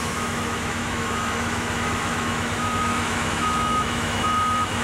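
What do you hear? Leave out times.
A heavy truck's backup alarm beeps steadily over a running diesel engine.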